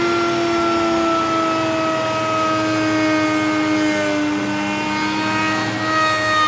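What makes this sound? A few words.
router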